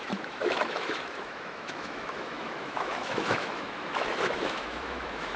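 Steps in waders sloshing and splashing through shallow river water at the bank, in several uneven bursts, over the steady rush of the flowing stream.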